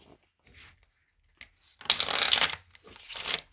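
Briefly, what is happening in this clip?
A deck of poker playing cards being riffle-shuffled by hand.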